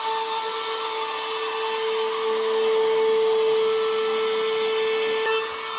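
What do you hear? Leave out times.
Handheld woodworking power tool running with a steady high whine as it works wood, its load shifting a few times.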